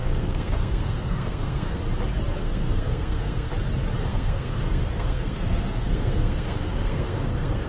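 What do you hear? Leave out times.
Steady hiss of compressed air from an air tool over a low rumble.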